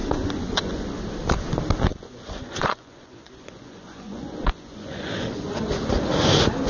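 Handling noise on a recording phone's microphone: scattered sharp knocks and rustling close to the microphone, with a hush about two and a half seconds in and a rising murmur of room noise near the end.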